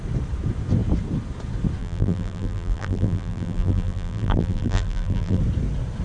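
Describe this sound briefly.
Wind buffeting the microphone as a steady, uneven low rumble.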